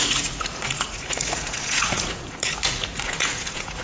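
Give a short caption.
Close-miked chewing and biting of luchi (deep-fried puffed bread) soaked in spicy aloo dum potato curry.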